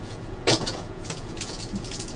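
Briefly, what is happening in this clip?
Trading card box being opened and handled: scattered cardboard knocks, scrapes and taps as packs are lifted out.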